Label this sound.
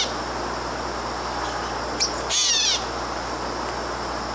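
catbird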